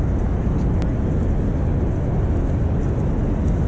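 Steady, loud low rumble of wind buffeting a handheld camera's microphone outdoors, with one sharp click about a second in.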